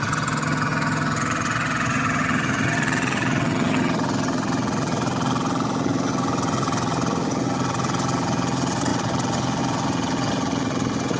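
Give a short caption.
Kubota RT140 power tiller's single-cylinder diesel engine running steadily under load as it pulls the rotary tiller through a flooded paddy field.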